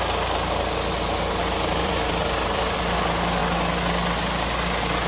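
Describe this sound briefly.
Whisper Wash Maxima rotary surface cleaner blasting high-pressure water onto concrete, a steady hiss of spray over the continuous low hum of the pressure washer's engine.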